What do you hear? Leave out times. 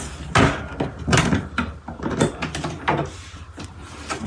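Wooden sideboard cabinet door being opened and handled.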